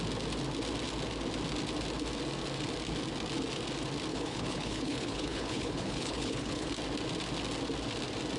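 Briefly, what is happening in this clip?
Heavy rain pelting a moving car, mixed with tyre hiss and road noise on the wet road: a steady rush dotted with many small drop hits.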